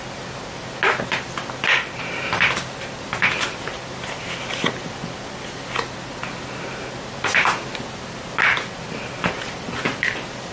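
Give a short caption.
Plastic dough scraper chopping cubes of butter against a wooden table: scattered soft taps and clicks, with two sharper knocks among them.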